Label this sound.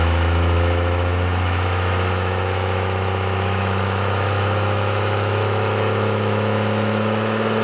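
truck engine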